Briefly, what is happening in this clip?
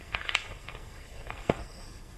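Hand-coloured paper blind bag being handled and turned over: faint scattered crinkles and taps of paper.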